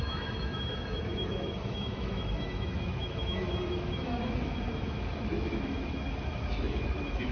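Delhi Metro train running through the station: a steady deep rumble with a thin, high wheel squeal held over it.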